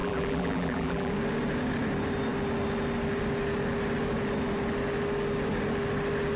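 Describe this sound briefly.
Tractor engine and a trailed forage harvester chopping maize, running steadily under load with a constant whine.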